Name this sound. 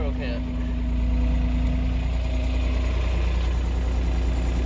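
tractor engine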